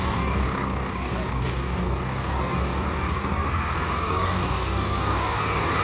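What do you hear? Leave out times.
Tractor diesel engines running steadily under load, with people talking in the background.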